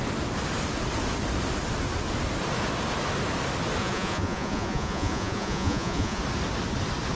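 Glacial meltwater river rapids rushing loudly below a suspension bridge: a steady, unbroken roar of white water.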